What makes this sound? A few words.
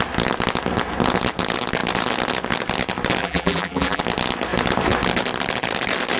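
firework fountain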